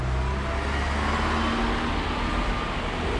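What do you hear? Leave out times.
Street traffic: cars and a van driving past close by, a steady mix of engine hum and tyre noise.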